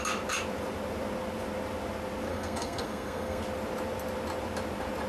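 Steady low hum with a faint held tone, and a few light clicks as washers are fitted onto the ends of threaded rods, two of them close together just after the start.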